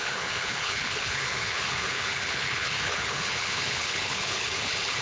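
Steady hiss of water spraying from a freeze-burst fresh-water supply pipe inside an exterior wall.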